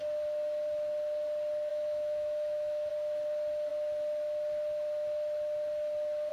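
Steady, unbroken CW sidetone from the transceiver, a single mid-pitched tone that starts with a click just after the start. It is the monitor note of the transmitter held key down, driving the Heathkit SB-220 linear amplifier during tune-up.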